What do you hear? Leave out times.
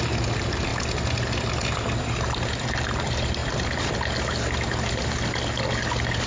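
Flood water pouring in a thin, steady stream out of the dipstick hole of a Yamaha R6 engine and splashing into a metal pan partly full of water. The crankcase has filled with water from the flood.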